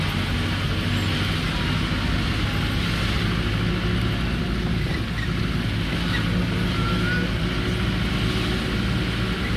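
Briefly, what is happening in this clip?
A car's engine running steadily with tyre hiss on a wet road, heard from inside the cabin while driving.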